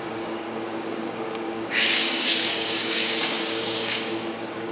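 A soft, even hiss lasting about two seconds, starting about one and a half seconds in, over a faint steady hum.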